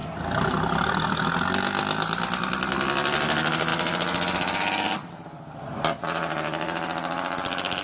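FNM truck's diesel engine revving hard under load as the truck pulls away, its note climbing. About four and a half seconds in it drops off for a gear change, with a short click, then pulls again in the next gear.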